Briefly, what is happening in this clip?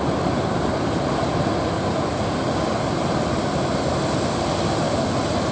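Engines of wooden fishing boats running steadily as they come in, mixed with the wash of waves and surf.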